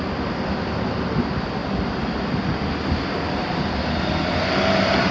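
Road traffic: small cars pulling away and driving over the railway crossing, the engine and tyre noise growing louder toward the end.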